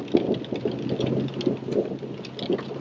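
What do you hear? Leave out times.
A vehicle driving slowly over a rough, rutted dirt road, heard from inside the cab. A low, steady engine hum runs under irregular knocks and clunks as the vehicle jolts over the ruts.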